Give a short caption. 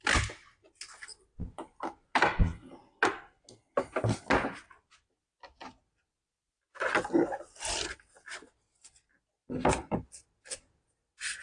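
Scattered knocks, thunks and scraping as a saw-cut piece of ZIP sheathing is worked loose and pried out of a foam-filled structural insulated panel.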